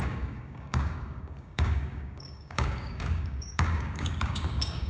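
A basketball being dribbled hard on a hardwood gym floor, about one echoing bounce a second during a one-on-one drive, with brief sneaker squeaks in between.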